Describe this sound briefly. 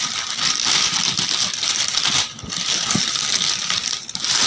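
Clear plastic shrink-wrap on a paperback book crinkling and crackling as it is handled and pulled off by hand.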